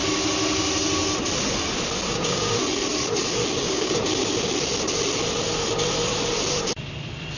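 Air-fed gravity spray gun hissing steadily as it sprays primer onto a steel bonnet panel, stopping abruptly about six and a half seconds in.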